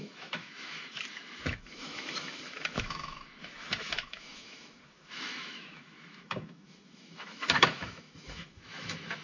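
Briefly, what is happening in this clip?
Scattered small clicks, rustles and plastic creaks from wires and crimp connectors being handled in the plastic dash of a side-by-side.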